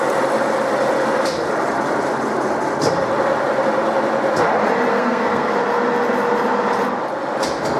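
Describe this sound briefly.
Milling machine end mill cutting into a metal brake caliper mount under automatic power feed: a loud, steady machining din with a constant hum from the spindle drive and a few sharp ticks.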